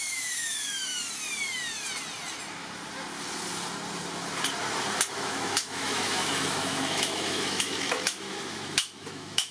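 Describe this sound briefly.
Hand hammer striking a steel knife blade on a small anvil: irregular metallic blows.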